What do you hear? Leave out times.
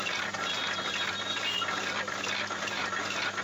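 Metal lathe running with a rotavator housing spinning in the chuck while a boring bar cuts its bearing bore: a steady motor hum under a fast, even clatter from the cut.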